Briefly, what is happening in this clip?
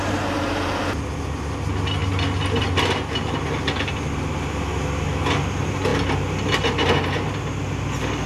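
Heavy diesel construction machinery running, a steady low engine drone with irregular clanks and knocks.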